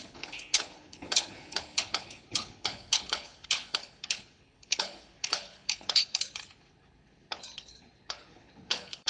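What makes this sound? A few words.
hammer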